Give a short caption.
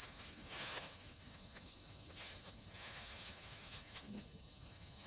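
A steady, high-pitched drone of an insect chorus, with scattered light rustles of dry leaves as a baby macaque scrambles over them.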